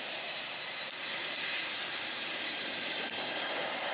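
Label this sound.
jet engine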